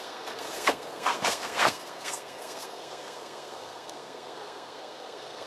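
Steady sea surf and wind noise on the shore, with a quick cluster of four or five sharp knocks between about a half and two seconds in.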